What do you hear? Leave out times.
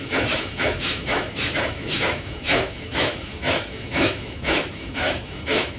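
Rapid, forceful exhalations through the nose in yoga pulse breathing (kapalabhati).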